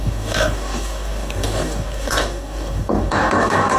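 Wooden spoon stirring and scraping thick, crumbly choux pastry dough in a stainless steel pot as an egg is worked in, with a few sharp knocks of the spoon against the pot.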